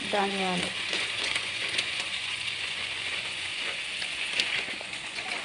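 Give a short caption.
Chopped vegetables and green chillies sizzling steadily in hot oil in a pan, with a few light clicks.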